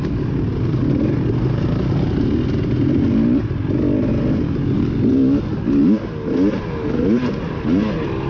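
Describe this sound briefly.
Off-road dirt bike engine under hard riding, the revs rising and falling over and over with throttle and gear changes.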